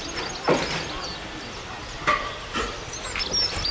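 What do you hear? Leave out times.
Birds chirping over the steady hiss of a BR Standard Class 4 tank steam locomotive standing with steam leaking.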